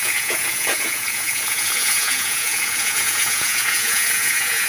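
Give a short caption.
Tilapia steaks sizzling steadily as they shallow-fry in hot oil in a steel kadai.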